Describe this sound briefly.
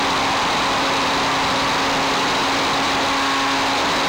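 A radio-controlled model airplane's motor and propeller running steadily in flight, heard close up from a camera on the plane, with a steady rush of air.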